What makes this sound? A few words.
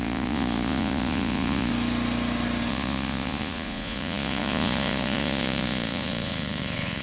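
lawn mower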